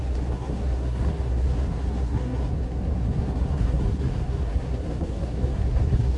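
Fishing boat's engine running steadily: a constant low drone.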